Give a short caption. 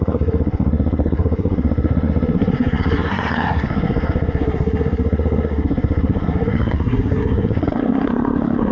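A 2000 Suzuki DRZ400S single-cylinder four-stroke dual-sport engine running at road speed.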